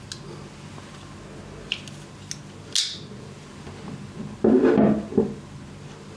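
A black AGA Campolin side-opening stiletto switchblade being closed: a few light clicks, then one sharp metallic click as the blade folds shut. About two seconds later the closed knife comes down on a tabletop with a short, heavier clatter, the loudest sound here.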